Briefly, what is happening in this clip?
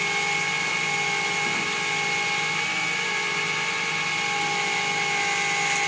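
A rollback tow truck's hydraulic winch running under load, a steady whine over the truck's engine, as it pulls a vehicle up the tilted bed.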